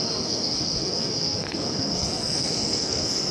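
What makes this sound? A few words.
insects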